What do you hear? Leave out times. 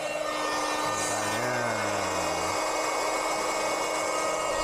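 Small electric air pump running steadily while it inflates a vinyl inflatable pool toy: a constant hum under an even rush of air. Filling is slow.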